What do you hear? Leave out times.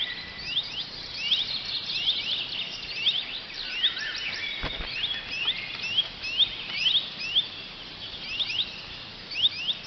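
Many small birds chirping and singing, short quick high calls overlapping densely, over the steady hiss of a trail camera's microphone.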